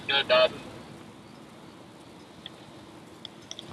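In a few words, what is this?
voices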